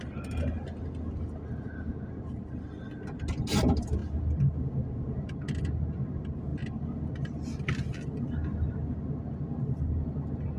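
Tracked excavators at work: a steady low diesel engine rumble with scattered knocks and clatters, the loudest a sharp knock about three and a half seconds in.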